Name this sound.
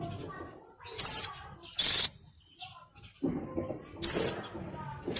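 white-eye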